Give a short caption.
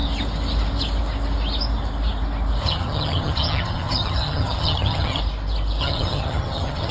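Small birds chirping and calling continually, many short high chirps, over a steady low rumble.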